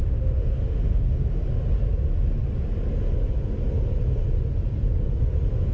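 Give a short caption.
Steady low rumble of a car on the move: tyre, road and engine noise, with no clear changes.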